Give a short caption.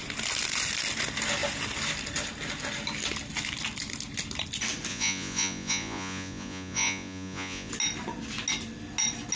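Metal utensils clinking against dishes and pots.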